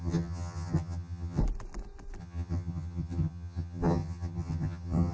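Gloved hands forcing a brass barbed fitting into the end of a rubber garden hose: irregular knocks, scuffs and rubbing of handling. The loudest knocks come about two-thirds of half a second in and again about four seconds in.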